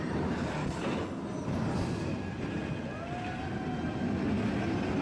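Whizzer steel roller coaster car running along its track, with a wheel squeal about three seconds in.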